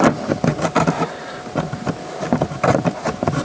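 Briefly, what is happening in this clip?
Irregular clicks, taps and scrapes of fingers working at a fastener and the underside of a car's lower dash panel, some in quick clusters, over a faint steady whine.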